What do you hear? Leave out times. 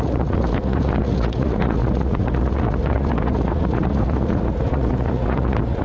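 Wind buffeting the microphone: a steady, loud low rumble broken by frequent short crackles.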